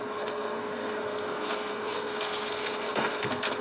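Small clicks and knocks of objects being handled and set down on a desk, loudest about three seconds in and again just before the end, over a steady faint tone.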